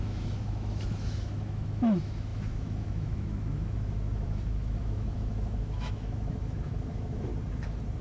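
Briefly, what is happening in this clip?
A loud, steady low rumble.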